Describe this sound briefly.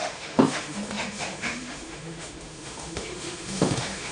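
Two dogs, a Cavalier King Charles spaniel and a small shaggy puppy, playing together.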